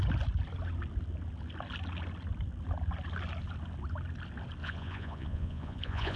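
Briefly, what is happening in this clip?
Kayak paddle dipping and water splashing and dripping around a sea kayak, in irregular small splashes.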